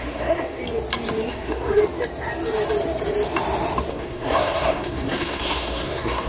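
Rolled paper sticks clicking, tapping and scraping on carpet as kittens bat and drag them: a scatter of light, irregular clicks over a soft rubbing.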